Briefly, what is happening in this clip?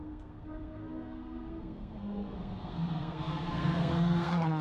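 Porsche 997 GT3 rally car's flat-six engine accelerating hard, its pitch climbing and stepping back at each gear change.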